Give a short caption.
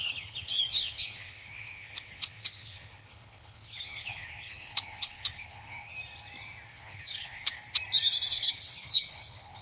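Red-backed shrike fledgling begging.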